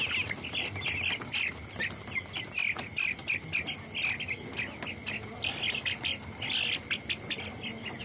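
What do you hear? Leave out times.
A flock of young chickens peeping and cheeping, many short chirps overlapping, over a steady high-pitched ringing.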